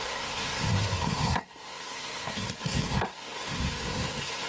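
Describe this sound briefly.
Steady sizzling hiss of food frying.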